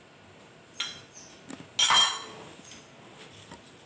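Glassware being set down: a light click about a second in, then a louder ringing glass clink about two seconds in.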